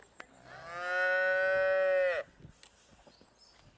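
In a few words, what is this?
cow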